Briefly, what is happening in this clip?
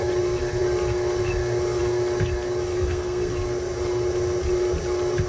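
KitchenAid Artisan stand mixer running, its beater working a pie crust dough of flour, butter and cold water.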